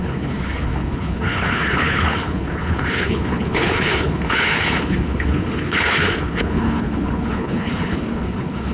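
A person slurping instant ramyeon noodles: a softer slurp about one and a half seconds in, then three louder slurps between three and a half and six and a half seconds in.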